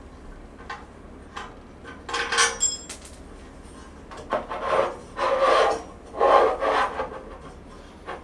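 Steel dresser frame parts scraping and knocking as a side post is pulled out and turned: a few short scraping rubs, with light clicks between and a brief metallic ring about two and a half seconds in.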